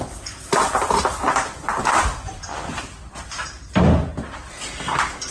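Knocks and scraping handling noises, with a sharp knock about two seconds in and a dull thump about four seconds in, as equipment and its cord are moved and dragged out of the room.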